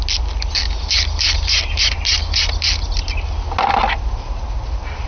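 A steel worm-drive hose clamp on a silicone coolant hose being tightened with a hand tool: a quick, even run of clicks, about five a second, for two to three seconds, then a brief squeak about four seconds in.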